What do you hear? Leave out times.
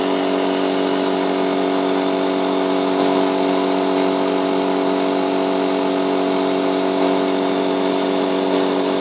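3D-printed model turbofan running on compressed air.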